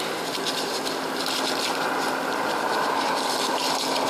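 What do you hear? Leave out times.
Light rustling and scratching: a puppy scrabbling in grass and dry leaves at a bird held just above the ground, with scattered faint clicks over a steady background hiss.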